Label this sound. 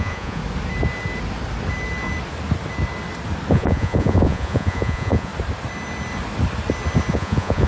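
reversing alarm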